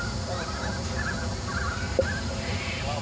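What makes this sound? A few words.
bird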